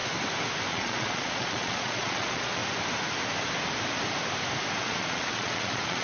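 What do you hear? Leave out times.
Waterfall: falling water in a steady, even rush with much hiss, unchanging throughout.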